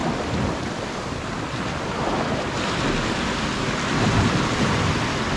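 Sea washing against a rocky shore, with wind buffeting the microphone: a steady rushing noise with no distinct strikes.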